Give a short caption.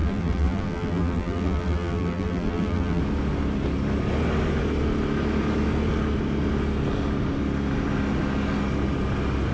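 ATV engine running at low speed on the move, its pitch rising and falling gently with the throttle, over a steady low rumble.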